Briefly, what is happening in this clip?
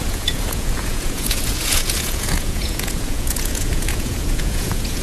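Dry tinder bundle rustling and crackling with irregular small clicks and crinkles as it is handled and a freshly lit small fire catches, over a steady low rumble.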